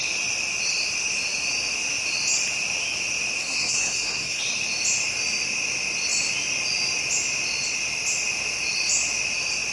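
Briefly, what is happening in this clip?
Dusk chorus of crickets and other insects.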